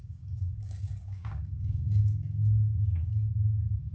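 Handling noise at the reading table as a Torah scroll is worked: a low rumble that grows louder about halfway through, with a few light rustles and taps.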